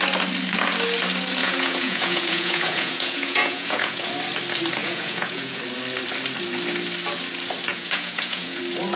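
Celery, shallots and herbs sizzling in hot oil in a stainless steel sauté pan, stirred with a wooden spoon that clicks against the pan now and then.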